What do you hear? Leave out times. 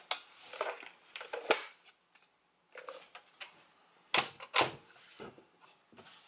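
Hard plastic toy pieces being handled: scattered light clicks and knocks.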